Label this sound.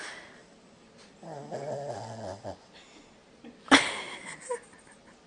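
dog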